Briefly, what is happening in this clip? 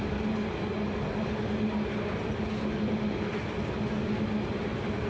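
A long ballast train's wagons rolling past on the rails, a steady clickety-clack of wheels over the rail joints with a constant hum.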